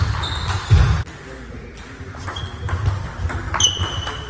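Table tennis rally in a large hall: the celluloid ball clicks off the bats and the table, with short high squeaks and low thuds from the players' shoes on the floor.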